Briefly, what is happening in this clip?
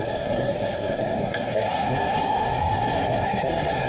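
Sound picked up by a camera underwater in a diving pool.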